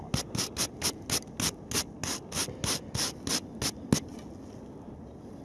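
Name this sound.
rubbing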